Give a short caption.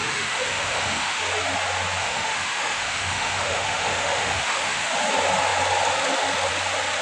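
Steady rushing hiss with a low hum underneath; the hum drops out briefly a few times.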